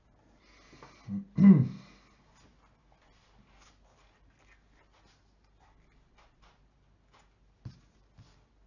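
Cards being handled on a table: a short rustle about half a second in, then a loud thump about one and a half seconds in, followed by faint scattered clicks and taps as cards are moved and placed.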